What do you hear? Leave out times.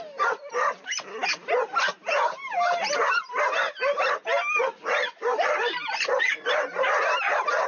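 Several shelter dogs in kennel pens barking and yipping at once, the barks overlapping with hardly a pause.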